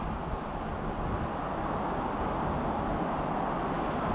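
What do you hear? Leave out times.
Wind rushing over the microphone and tyre noise from a bicycle rolling fast downhill through a road tunnel, with a rumble of traffic echoing in the tunnel.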